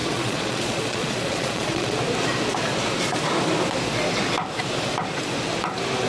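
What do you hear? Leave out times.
Kitchen knife chopping food on a wooden cutting board: a few light taps.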